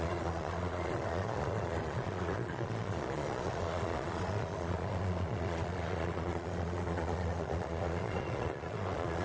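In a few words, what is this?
freight train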